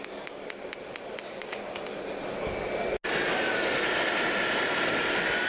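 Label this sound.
breaker hammer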